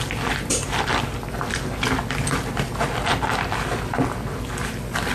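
Spatula stirring chopped cabbage slaw dressed with sauce in a plastic bowl: faint, irregular wet crunching and scraping, with light clicks against the bowl.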